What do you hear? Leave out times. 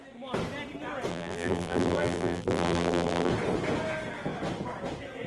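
A thud as a wrestler's body is slammed onto the ring mat by a German suplex.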